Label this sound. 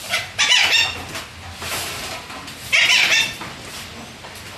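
parakeet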